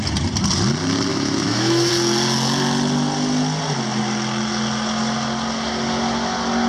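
Two Ford drag cars, a Thunderbird and a Mustang II, launching down the strip at full throttle. The engine pitch climbs about half a second in, holds, drops at a gear change a little after three and a half seconds in, then pulls on steadily.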